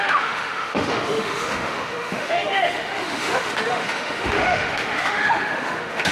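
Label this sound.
hockey crowd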